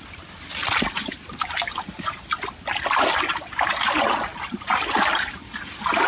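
Bare feet wading through shallow muddy water, splashing with each step, roughly once a second.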